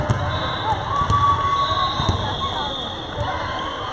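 Echoing gymnasium chatter of players and spectators, with a volleyball bouncing on the hardwood floor several times and short squeaks.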